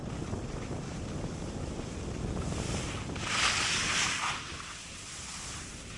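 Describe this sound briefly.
Wind buffeting the microphone of a camera carried downhill by a skier, with the hiss of skis scraping over hard-packed snow.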